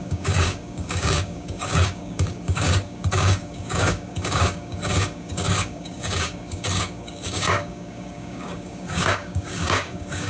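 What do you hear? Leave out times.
Chef's knife chopping a red onion on a wooden cutting board.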